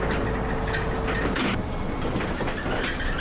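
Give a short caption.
Route bus running, heard from inside the passenger cabin: a steady low engine and road rumble with short rattles and knocks.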